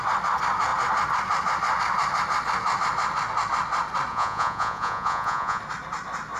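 HOn3 model steam locomotives, a double-headed Blackstone K-27 and C-19, chuffing fast and evenly, about six hissing beats a second, as they haul a tank-car train uphill. The chuffing slowly fades toward the end as the train moves away.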